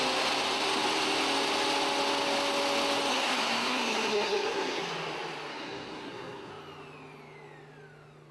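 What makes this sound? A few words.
table saw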